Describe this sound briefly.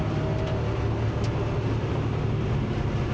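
Mazda Miata race car's four-cylinder engine running hard, heard from inside the stripped, caged cabin.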